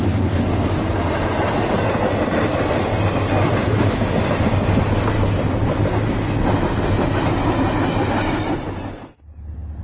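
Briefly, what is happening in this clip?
A double-stack container freight train passes close by with loud, steady wheel-on-rail noise.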